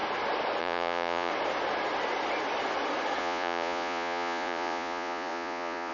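Passenger train running across a brick-arched railway viaduct: a loud, steady rushing rumble that eases slightly toward the end and then cuts off suddenly.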